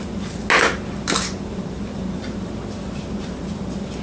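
Spice containers handled while seasoning a pork shoulder: one sharp click just under a second in, then a brief shake of seasoning half a second later, followed by faint small handling sounds.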